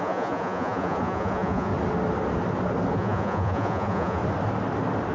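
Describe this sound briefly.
Emirates Airbus A380's four jet engines at takeoff power, heard as steady, distant jet noise.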